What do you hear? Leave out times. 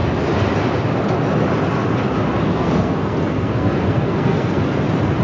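Vintage Oslo tram running along the track: a steady rumble of wheels on rail and running gear.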